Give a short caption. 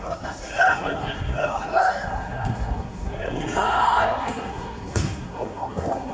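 Indistinct voices calling and shouting during football play, with a few sharp thuds of a football being kicked.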